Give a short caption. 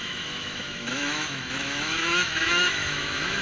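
125cc two-stroke motocross bike engine under the on-bike camera revving hard, its pitch climbing through each gear and dropping off, over and over.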